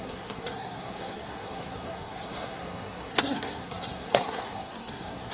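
Tennis ball struck with rackets during a rally: two sharp hits about three and four seconds in, then a few lighter ticks near the end, over the steady hush of a large stadium crowd.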